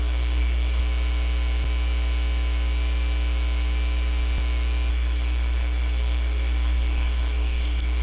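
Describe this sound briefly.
Steady low electrical mains hum with a faint steady high tone above it, unchanging throughout; no other sound.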